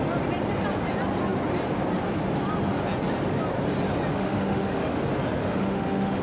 St Vincent de Paul, Paris, France - Inside Gare Du Nord, Paris.
Gare Du Nord, Paris.
Zoom H4N
5 August 2016